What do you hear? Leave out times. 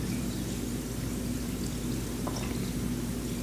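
Lush Rose Bombshell bath bomb dissolving in a tub of bath water: a steady bubbling that sounds kind of like a fountain.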